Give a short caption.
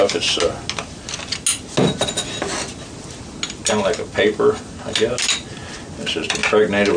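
Hand tools clinking, scraping and knocking against a cast aluminium electric-motor end bell while a stuck oil fill cap is pried and twisted.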